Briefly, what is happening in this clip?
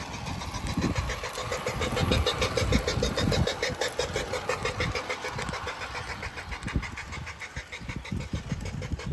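G-scale Bachmann Big Hauler 4-6-0 model steam locomotive running along outdoor garden track, its electric motor and gears whirring with a rapid, even clicking.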